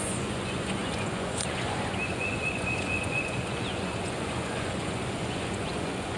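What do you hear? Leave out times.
Steady light rain falling on a pond's surface.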